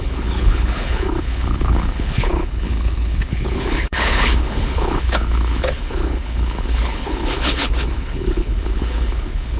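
Domestic cat purring close to the microphone, the purr swelling and fading in a steady rhythm with each breath, with a few brief scratchy rustles as its fur brushes the phone.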